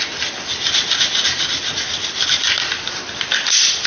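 Toothbrush bristles scrubbing solvent through the rails and inner parts of a pistol frame: quick back-and-forth scratchy strokes. A sharp click about three and a half seconds in.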